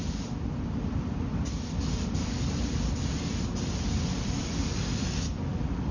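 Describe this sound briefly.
Top-cup spray gun spraying pearl white paint onto a car bumper.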